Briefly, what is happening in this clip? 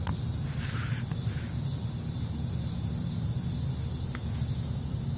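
Chorus of insects, typical of crickets, a high pulsing trill that keeps on steadily.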